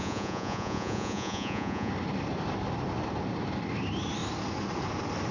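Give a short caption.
Loud, steady rush of freefall wind buffeting a 360 action camera's microphone.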